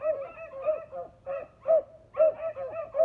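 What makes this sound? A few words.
beagle pack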